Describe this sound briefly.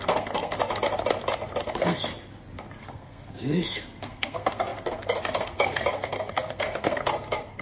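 Wooden spatula beating egg into choux pastry dough in a stainless steel saucepan: rapid, continuous scraping and slapping against the pan's sides and bottom, with a few short breaks. The paste is being worked until it is smooth and sticky.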